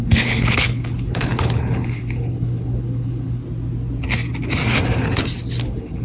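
Yu-Gi-Oh trading cards sliding against one another as a hand flips through a stack: two short spells of faint scraping rustle, one near the start and one about four seconds in.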